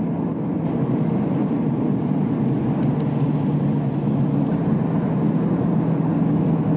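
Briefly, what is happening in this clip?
Engine and road noise inside a moving car's cabin: a steady drone with a low hum.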